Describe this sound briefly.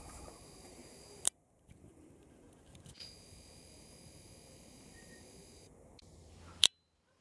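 Camcorder zoom motor whining high and steady as the lens zooms in, in two runs.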